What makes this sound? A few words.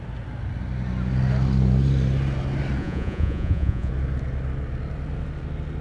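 motorcycle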